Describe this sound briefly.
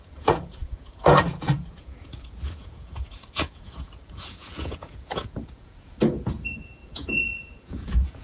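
Scattered knocks, clicks and thumps picked up from inside an empty washing machine drum.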